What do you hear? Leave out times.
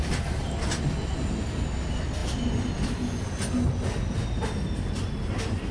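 Train wheels running over rail joints and points, clattering with many sharp clicks, heard from the doorway of a moving LHB passenger coach.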